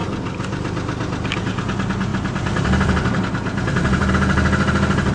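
Ford truck engine idling with a rapid, even ticking knock, the noise the owner wants diagnosed and fixed. The engine note swells a little louder from about three seconds in and settles again near the end.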